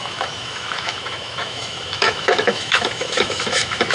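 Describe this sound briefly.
Scattered light clicks and knocks of hands and a screwdriver handling a small plastic box and wiring on top of a battery.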